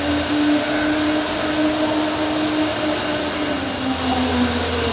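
Intermac Master 45 CNC stone work centre machining a stone block: the spindle and cutting tool make a steady whirring hiss with a humming tone that dips slightly in pitch about four seconds in.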